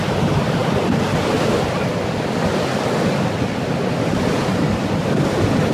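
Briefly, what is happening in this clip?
Wind buffeting the microphone over steady rushing and splashing water around a boat under way, with a few brief sharper slaps.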